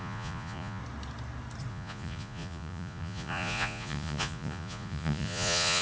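Hands handling small parts: light scattered clicks and taps as new crimp connectors are picked out and fitted onto spliced wire ends, with a short rustle near the end, over a low steady hum.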